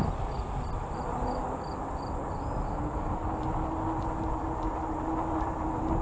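Wind rushing over the microphone and tyre rumble while riding a fat-tire e-bike, with a steady hum coming in about three seconds in and stopping near the end.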